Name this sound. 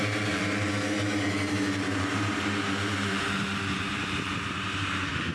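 snowmobile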